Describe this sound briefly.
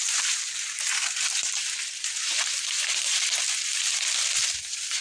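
Dry sugarcane leaves and brush rustling and crackling as they are pushed aside and handled, with scattered small snaps and clicks.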